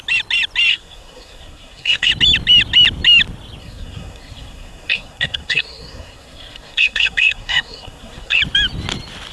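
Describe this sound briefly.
Ospreys calling at the nest: bouts of rapid, high whistled chirps, excited calling as the mate lands on the nest. Low rumbling thumps come between the calls.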